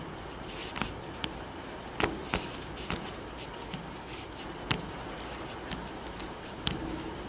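Heavy rain falling steadily, with irregular sharp taps of nearby drops striking close to the microphone.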